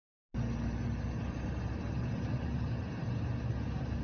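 Steady drone of an airliner's engines and rushing air heard inside the passenger cabin on landing approach, starting abruptly about half a second in.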